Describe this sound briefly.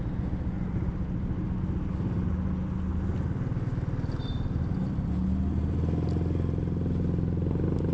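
Motorcycle engine running steadily under way, with a continuous hum and road noise.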